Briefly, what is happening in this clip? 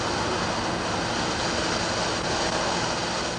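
Steady buzzing drone.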